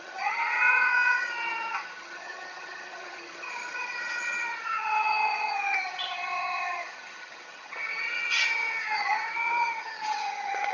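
Cats yowling at one another, a fight or standoff played back from a cat video on a computer. It is a run of long, wavering yowls, one after another, each lasting a second or two.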